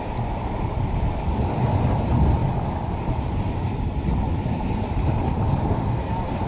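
Ocean surf breaking and washing over the jetty rocks, with wind buffeting the microphone as steady noise.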